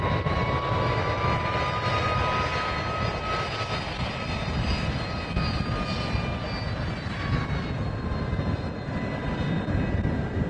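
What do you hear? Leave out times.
Boeing 747 turbofan engines at takeoff power.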